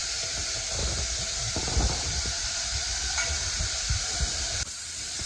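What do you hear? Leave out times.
Onions, green chillies and tomatoes sizzling as they fry in a pan, with short knocks and scrapes of a spoon stirring them.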